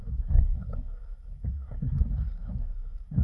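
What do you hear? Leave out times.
Choppy water slapping against an inflatable boat's hull and tubes, with wind buffeting the microphone: an irregular low rumble broken by scattered knocks.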